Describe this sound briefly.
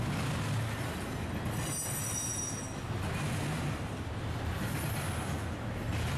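Double-stack intermodal freight train rolling past.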